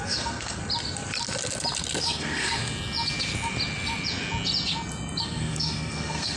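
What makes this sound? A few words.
bird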